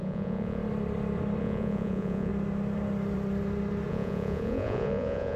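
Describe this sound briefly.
High-performance outboard motor running hard on a boat underway at speed, with a steady engine note over wind and water rush.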